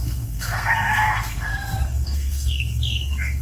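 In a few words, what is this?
rooster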